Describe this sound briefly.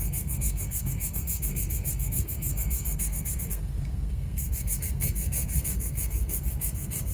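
Coloured pencil rubbing back and forth across paper, a soft, steady scratching as it shades swatches, partly over paper dusted with coloured pencil powder blender, which gives the surface grip.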